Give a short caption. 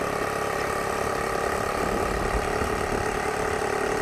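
Ultralight aircraft engine and propeller running steadily on a ground run.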